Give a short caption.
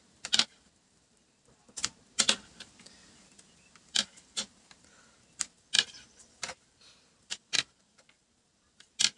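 Metal knitting needles clicking against each other as stitches are worked.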